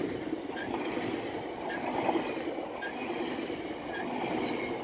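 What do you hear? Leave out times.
GO Transit bilevel passenger train passing at speed, its wheels clicking steadily over the rail joints.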